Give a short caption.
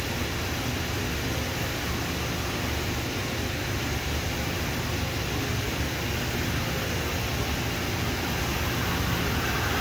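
Steady low rumble of airport background noise, with a distant airliner taxiing on the runway.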